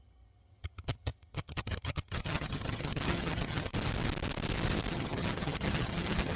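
Static from an analog FPV video receiver as the quadcopter's video signal breaks up: a run of sharp crackles about half a second in, merging into a continuous loud hiss.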